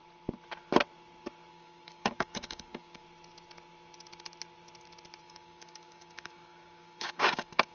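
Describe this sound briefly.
Thin plastic pieces being handled and worked by hand, giving scattered clicks and crackles.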